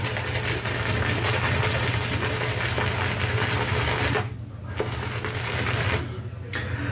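Badger-style shaving brush being swirled and scrubbed on a hard shaving-soap puck to load it with soap, a steady fine bristly scrubbing that pauses briefly twice near the end.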